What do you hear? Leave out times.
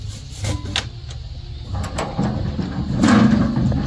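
An empty metal wheelbarrow rattling as it is wheeled over a dirt path.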